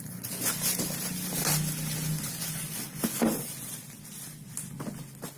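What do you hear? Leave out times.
Black plastic parcel wrapping rustling and crinkling as it is handled and turned over.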